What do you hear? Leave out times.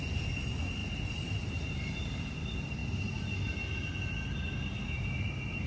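Train rolling around a tight curve, its wheel flanges squealing against the rail in a steady high tone, with shorter squeals coming and going over the low rumble of the cars.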